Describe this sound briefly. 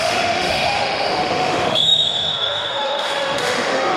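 Indoor basketball game: the ball bouncing on a wooden gym floor and players' voices calling out, echoing in a large hall.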